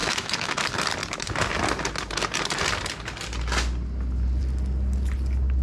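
Plastic packet of grated cheese crinkling as it is shaken out over the dough, for about four seconds. After that a low steady hum, with faint sounds of hands mixing the dough.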